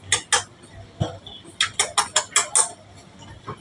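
A run of sharp, quick clicks or smacks in short irregular groups, the busiest cluster about one and a half to two and a half seconds in.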